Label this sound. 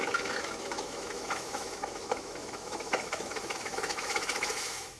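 quenching steel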